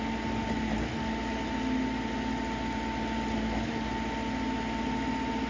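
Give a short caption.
Trailer-mounted concrete pump running steadily while pumping concrete through the delivery hose.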